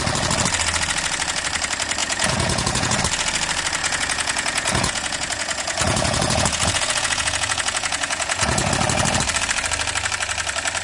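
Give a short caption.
Enjomor 6cc hit-and-miss model petrol engine running.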